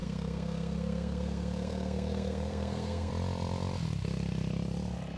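Motorcycle engine running steadily, with a brief dip about three and a half seconds in before it carries on.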